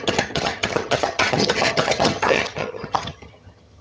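A deck of cards being shuffled by hand: a fast run of light flicking clicks that stops about three seconds in.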